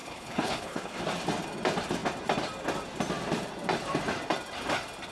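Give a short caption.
Passenger coaches rolling slowly past: a steady, irregular stream of wheel clacks and rattles as the wheels run over rail joints and the level crossing.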